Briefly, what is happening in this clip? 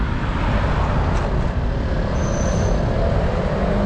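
Street noise recorded from a moving bicycle: a steady rumble of wind on the microphone mixed with passing car traffic, starting abruptly.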